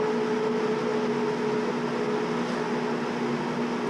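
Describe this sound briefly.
Steady hum of a Chinese CO2 laser cutter and its inline exhaust fan.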